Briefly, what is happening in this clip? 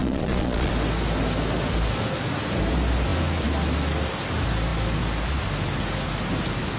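Steady heavy rain with rolls of thunder.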